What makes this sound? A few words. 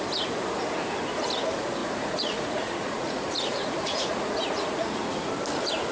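bird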